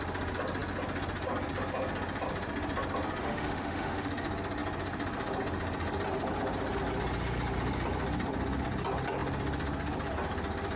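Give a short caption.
Massey Ferguson 7250 DI tractor's three-cylinder diesel engine idling steadily.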